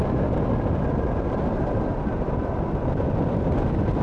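Motorized hang glider (trike) in flight: the engine and pusher propeller running at a steady cruise under loud, rushing airflow noise, with a faint thin steady whine above it.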